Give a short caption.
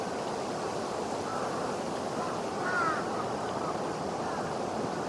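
Outdoor ambience: a steady rushing background noise.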